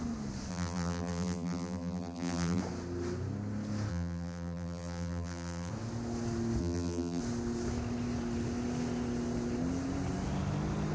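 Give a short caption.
Sea-Doo personal watercraft engine running under way, its pitch dipping and climbing back several times, with wind noise on the microphone over it.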